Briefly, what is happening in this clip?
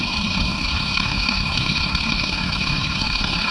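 Areal Technology MD2085 2.5-inch hard drive with glass platters, running steadily with a high whine over a hiss while its heads are driven through a seek test. The drive is in good health.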